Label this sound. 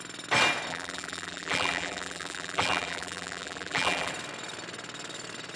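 impacts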